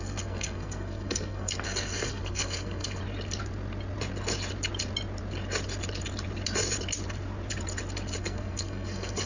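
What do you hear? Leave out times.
Eating sounds: chopsticks clicking and scraping against a plate, with wet mouth noises, as many short irregular clicks over a steady low hum.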